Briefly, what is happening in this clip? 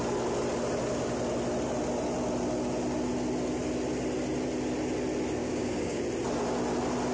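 Tractor-driven wheat thresher running steadily at full speed, the machine's hum mixed with the tractor's engine.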